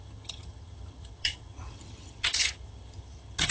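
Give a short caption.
Small handling noises on a workbench as a boxed two-part adhesive is unpacked: scattered clicks, taps and rustles of cardboard and a plastic blister pack.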